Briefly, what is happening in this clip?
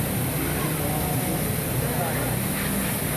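Indistinct voices of people talking over a steady, unchanging low hum.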